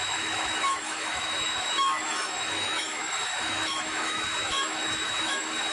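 Table saw running steadily with no cut under way: a constant motor hum with a steady high whine.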